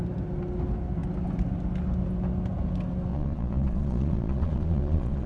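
Road noise and engine hum heard inside a car's cabin while it drives along a highway: a steady low rumble with a constant low drone.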